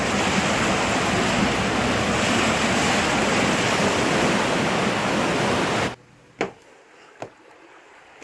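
Water rushing and churning into a canal lock chamber through the opened sluices as the lock fills, a steady loud rush that stops abruptly about six seconds in, leaving only a few faint clicks.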